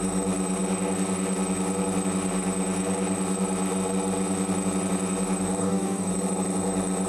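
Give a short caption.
DJI F450 quadcopter's motors and 10x5 propellers humming steadily in flight, heard through the camera mounted on the frame, with a thin high whine above the hum.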